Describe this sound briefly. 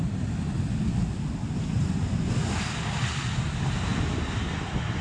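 Airbus A319 jet airliner landing.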